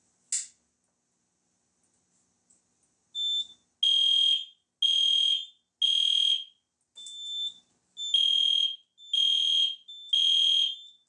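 A short click, then a fire alarm horn sounding loudly in the temporal three-pulse pattern (three half-second beeps, a pause, three more): the alarm signal set off by activating the smoke detector on the addressable panel.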